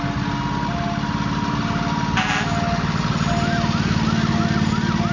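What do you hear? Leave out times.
Several vehicle sirens sounding at once, moving between a fast yelp, slow rising-and-falling wails and an alternating two-tone hi-lo, over a low rumble of vehicle engines.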